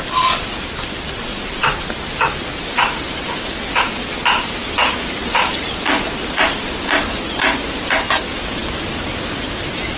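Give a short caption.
Sharp taps and knocks from food preparation.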